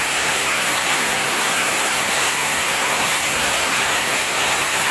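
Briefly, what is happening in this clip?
Large monsoon waterfall pouring down a rock cliff: a steady, unbroken rush of falling water.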